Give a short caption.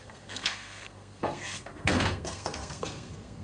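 Scattered knocks and clatter.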